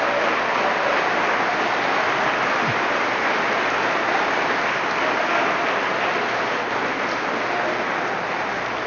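Large audience applauding, a dense, steady clapping that tapers off slightly near the end.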